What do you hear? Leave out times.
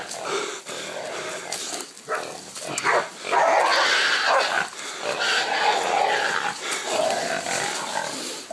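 Hunting dogs barking and a caught feral sow squealing as the dogs hold her.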